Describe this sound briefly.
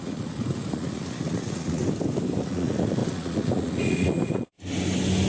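A moving car's road and wind rumble, heard from inside the car.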